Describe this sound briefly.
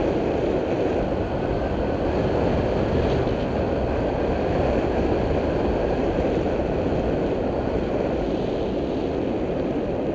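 Steady wind rush over the microphone on a moving TaoTao CY150 150cc scooter, with the scooter's engine running underneath at a steady cruising speed.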